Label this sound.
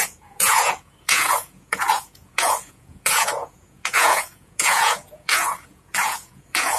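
ladle in pan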